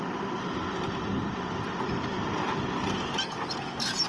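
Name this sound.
excavator engine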